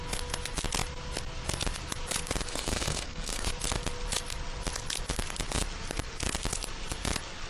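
Heavy rain pelting a vehicle's windshield while driving on a motorway: a dense, irregular crackle of drops striking the glass, many hits a second.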